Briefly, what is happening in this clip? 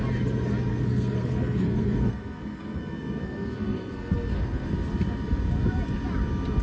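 Airbus A350 airliner cabin noise during taxi: a steady low rumble with faint, constant high engine whine tones.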